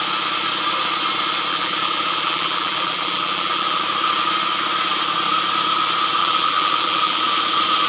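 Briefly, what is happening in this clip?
Diesel engine driving a sawmill, running steadily while a long timber is fed through the saw, with a steady high whine over the engine.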